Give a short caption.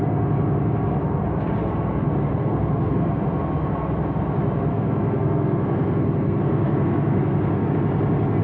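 MAN NG 273 T4 articulated city bus with an LPG engine running under way.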